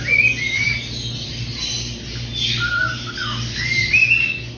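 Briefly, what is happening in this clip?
Male cockatiel whistling a learned tune: runs of short, clear notes, each rising and falling in pitch, in phrases separated by brief pauses.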